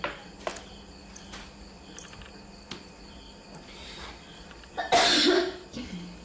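A single loud cough about five seconds in, lasting under a second, over a few faint clicks and taps.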